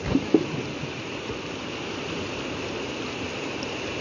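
Shallow river water rushing steadily over rocks, with a couple of short knocks about half a second in.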